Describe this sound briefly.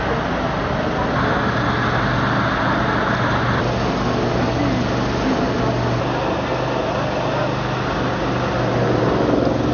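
Steady running of engines and equipment at a rescue scene, a constant low hum under a noisy wash, changing abruptly a few times.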